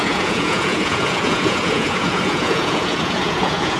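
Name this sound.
water splashing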